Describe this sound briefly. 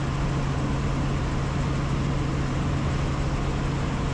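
Helicopter in flight heard from inside the cabin: a steady, loud drone of engine and rotor with a strong low hum.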